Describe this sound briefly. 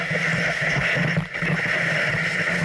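Snowboard sliding and scraping over snow, with wind noise on a body-worn camera's microphone.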